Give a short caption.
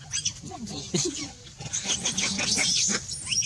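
Macaques giving repeated short, high-pitched screams and squeals in quick bunches.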